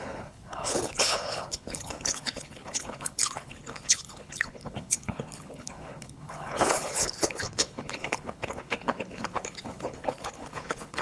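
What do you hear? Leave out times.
Close-up eating sounds of grilled garlic oysters: wet chewing and biting.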